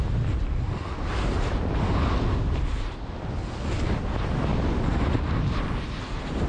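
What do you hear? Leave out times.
Wind rushing over an action camera's microphone during a fast ski descent through deep, light powder, mixed with the hiss of the skis and snow spray.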